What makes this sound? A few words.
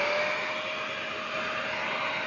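vacuum cleaner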